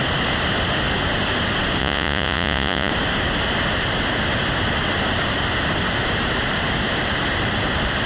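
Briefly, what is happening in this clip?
Whitewater rapids rushing over and around boulders: a loud, steady, unbroken rush of water.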